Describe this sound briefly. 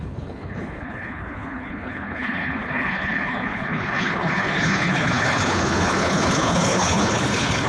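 Twin-engine jet airliner passing low overhead on final approach with its landing gear down.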